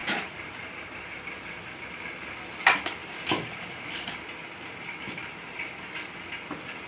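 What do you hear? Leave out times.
Metal plates and cups being handled and set down on a hard tiled floor: scattered clinks and knocks.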